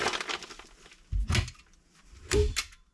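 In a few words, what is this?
knocks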